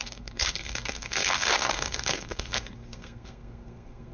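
Foil trading-card pack wrapper crinkling and tearing as it is ripped open. It is loudest about one and a half seconds in and dies down after about three seconds.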